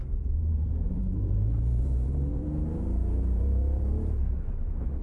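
BMW 330Ci's 3.0-litre straight-six, breathing through new stainless long-tube headers and a Magnaflow exhaust, accelerating hard, heard from inside the cabin. The exhaust note climbs steadily in pitch over about three seconds, with some rasp, then falls away near the end.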